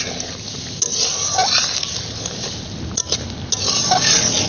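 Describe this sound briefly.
Curry simmering and sizzling in a wok over a wood fire, with a few sharp pops.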